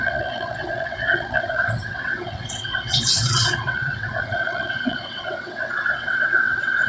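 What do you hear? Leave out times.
Handheld electric facial massager running, a motor hum that swells and fades as it is moved over the face.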